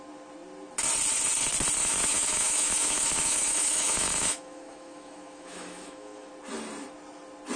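Electric arc welding on steel: one continuous crackling weld run of about three and a half seconds, then three brief fainter bursts like short tack welds near the end.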